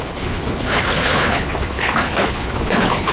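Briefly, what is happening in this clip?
Cat chewing dry cat food.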